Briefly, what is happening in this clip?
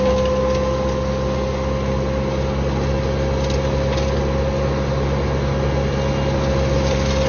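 Street-sweeper truck's vacuum fan and engine running steadily while its wander hose sucks up debris: a steady high whine over a low drone.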